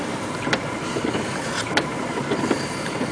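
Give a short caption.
Vehicle cabin noise while driving on wet streets in the rain.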